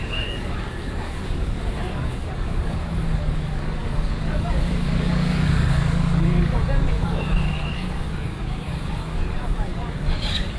建國公園, 新竹市東區, Taiwan - in the Park
in the Park, Traffic Sound, Many older people in the park